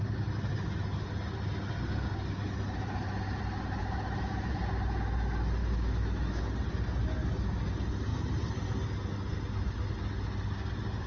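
Truck engine running with a steady low drone, heard from inside the cab.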